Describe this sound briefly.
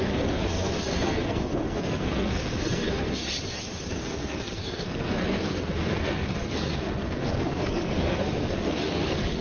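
Railroad tank cars of a freight oil train rolling past at speed: a steady rumble of steel wheels on rail, with repeated clacks as the wheels cross rail joints.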